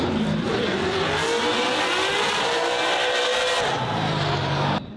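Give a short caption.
Drift cars, a Nissan 240SX among them, sliding in a tandem battle: engines revving up and down hard with tyres squealing.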